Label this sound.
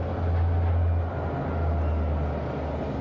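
diesel locomotive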